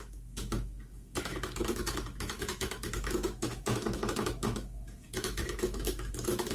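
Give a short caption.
Clicky typing on a keyboard with round, typewriter-style keycaps, in runs broken by short pauses.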